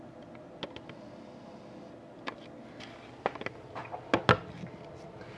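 Handling noise: a run of short clicks and knocks, the loudest about four seconds in, as a camera is moved and a sealed cardboard box of trading cards is handled.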